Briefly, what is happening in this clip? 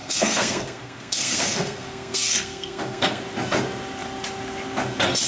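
Automatic bag-making and sealing machine running.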